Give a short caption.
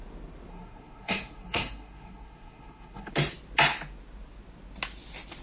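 Rotary selector switches on a Scuola Radio Elettra–style tube tester turned by hand.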